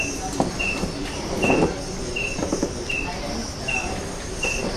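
A cricket chirping faintly and steadily: one short high chirp about every three quarters of a second, with faint rustling of movement on bedding.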